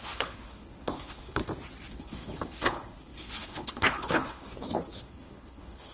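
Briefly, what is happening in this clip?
Folded paper trifold charts being unfolded and handled.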